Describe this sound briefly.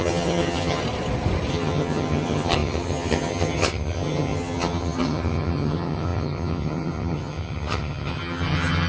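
A New Holland tractor and the potato harvester it pulls running in the field. The first part is a mixed machinery rattle with a few sharp clicks.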